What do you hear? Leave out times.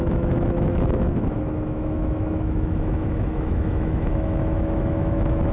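Bajaj Pulsar 200NS single-cylinder engine pulling steadily at cruising revs, recorded from the moving bike with heavy wind buffeting on the microphone.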